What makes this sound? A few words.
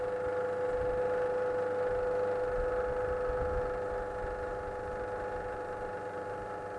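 pump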